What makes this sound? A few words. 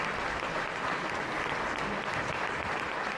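applause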